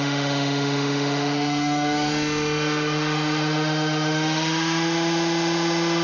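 Fire-sport portable fire pump's engine held at full revs, a loud steady drone, as it drives water through the hoses to the targets. Near the end it is throttled back and the pitch drops quickly.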